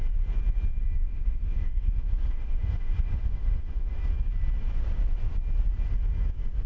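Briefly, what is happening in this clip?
Large container ship passing close, a steady low rumble with a faint, steady high whine from its machinery, and wind on the microphone.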